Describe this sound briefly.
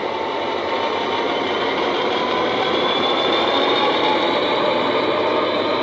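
DCC sound decoder in an OO gauge Class 66 model locomotive playing a Class 66 diesel engine sound file through a small EM2 speaker, the engine running steadily under power and growing louder as the model comes closer.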